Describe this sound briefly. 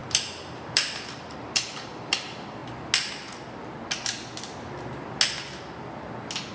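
Torque wrench and socket working the exhaust header bolts to 18 ft-lb.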